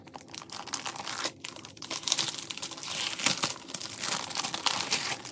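Clear plastic photocard sleeve pages crinkling as hands handle them and smooth them flat, with a couple of brief pauses.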